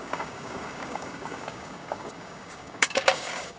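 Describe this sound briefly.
A vehicle rolling slowly along a dirt road, heard from inside the cab as a steady noise of engine and tyres.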